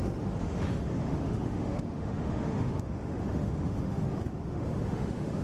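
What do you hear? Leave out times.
Wind buffeting the microphone of a camera on a moving motor scooter, a dense, steady low rumble over the scooter's running noise.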